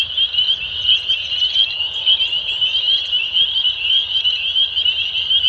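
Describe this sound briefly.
Dense chorus of spring peepers: countless high, short, rising peeps overlapping into a continuous ringing. Toads trill more faintly underneath.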